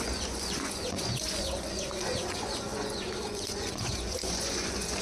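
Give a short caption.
Small birds chirping over and over in short falling chirps.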